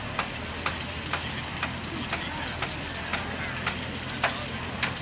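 Distant hammering on an earthship building site: sharp, irregular knocks about two a second, over a low steady hum.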